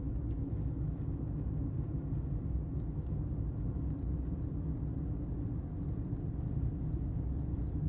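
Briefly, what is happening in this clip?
Steady low road and engine rumble of a moving vehicle, heard from inside the cabin while cruising at a constant speed.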